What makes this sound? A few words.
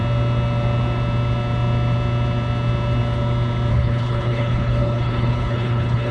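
mains hum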